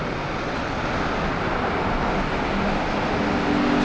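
Street traffic noise: a steady rush of passing vehicles that grows louder as a double-decker bus draws near.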